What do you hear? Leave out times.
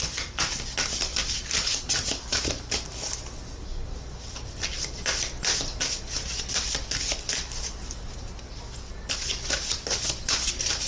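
A deck of oracle cards being shuffled by hand: quick runs of soft card clicks in three spells, with short pauses between.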